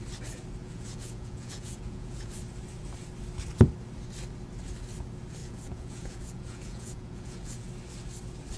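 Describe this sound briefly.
Baseball trading cards being flipped through by hand, their edges sliding and flicking against each other over and over.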